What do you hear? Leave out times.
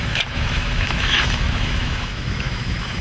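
Steady low rumble of wind and water on an open fishing boat.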